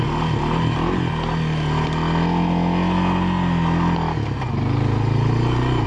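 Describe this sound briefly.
Honda FourTrax ATV's single-cylinder four-stroke engine running under way on a rough trail, its pitch rising and falling with the throttle.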